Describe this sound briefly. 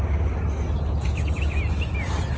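Outdoor park ambience: a steady low rumble underneath.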